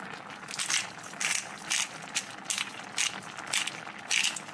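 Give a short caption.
Thick cream sauce bubbling steadily in a frying pan.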